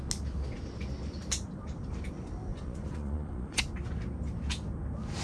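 Handling of a fishing rod and reel: scattered light clicks and rustling over a steady low hum.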